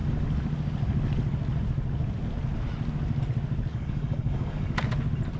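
Sailboat's inboard auxiliary engine running steadily at low speed while motoring through the marina, a constant low hum, with wind on the microphone and a couple of light clicks about four and a half seconds in.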